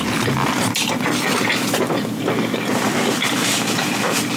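Close-miked chewing of king crab meat, with scattered soft mouth clicks and smacks. Near the end, the rustle of a paper napkin as fingers are wiped.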